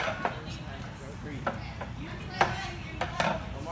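Rings on a ninja ring-traverse obstacle knocking and clanking against the frame's pegs as they are hung on and lifted off, in sharp separate knocks, several close together at the start and a few more later.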